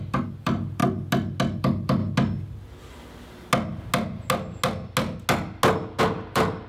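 Hammer driving 1¼-inch nails through a steel Simpson Strong-Tie hurricane clip into a wooden roof truss: steady blows about three a second, in two runs with a pause of about a second between them.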